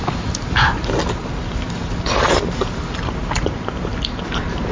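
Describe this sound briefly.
A person eating close to the microphone: bites and chewing.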